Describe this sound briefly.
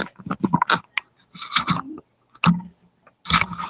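Handling noise: a spiral-bound paper pad being shifted and turned on a tabletop, an irregular run of small knocks, taps and rustles.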